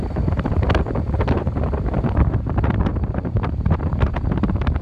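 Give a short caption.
Wind buffeting the microphone over the low rumble of a vehicle driving along a road.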